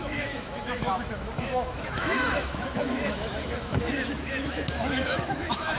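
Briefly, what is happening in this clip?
Footballs being kicked with short, sharp knocks, among the shouts and calls of players training together.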